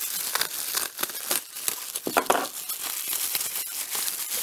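Plastic bubble wrap crinkling and crackling as hands pull it open: a dense run of irregular crackles.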